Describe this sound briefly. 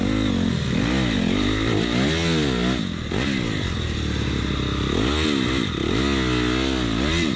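Demon X 170 pit bike's 170cc single-cylinder four-stroke engine, heard from on the bike, revving up and down over and over as the rider works the throttle on a dirt trail.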